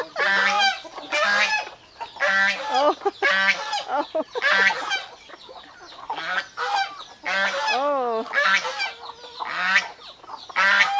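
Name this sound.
goose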